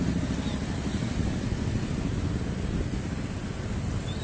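Motorcycle and scooter traffic on a street, a steady low engine rumble.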